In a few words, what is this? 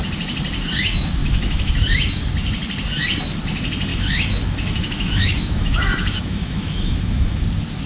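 bird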